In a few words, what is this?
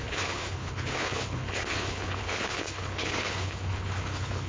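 footsteps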